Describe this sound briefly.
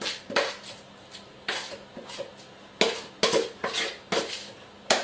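Kitchen utensils on cookware: a spoon scraping and knocking against a mixing bowl and baking pan in a quick, irregular series of clicks and knocks as batter is scraped out.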